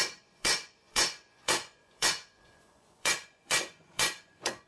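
Hammer blows on a steel universal joint from a Chevy Suburban driveshaft, held in a bench vise, each with a short metallic ring. There are five blows about two a second, a pause of about a second, then four more. The heated joint's bearing caps are stuck and are not driving out.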